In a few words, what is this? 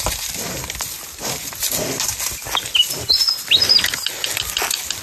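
cattle hooves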